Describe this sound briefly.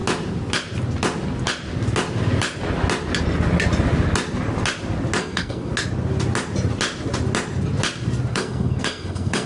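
Sledgehammer and hand hammer striking red-hot leaf-spring steel on a steel post anvil, forging a knife blade.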